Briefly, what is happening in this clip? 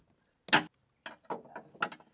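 Hands pushing a taped cable through a rubber firewall grommet: scattered clicks, rubs and knocks.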